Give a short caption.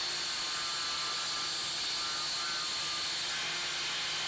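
Handheld power tool with a sanding disc running at a steady speed, grinding away a small edge of a plastic junction-box lid.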